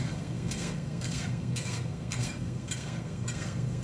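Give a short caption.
A steel spatula scrapes and clacks against a large flat iron tawa as pav bhaji is mashed and spread, with the bhaji sizzling on the hot plate. The strikes come in short runs.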